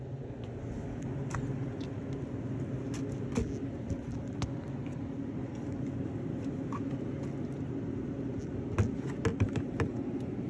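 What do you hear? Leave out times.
Handling noise of a phone held against plastic water bottles.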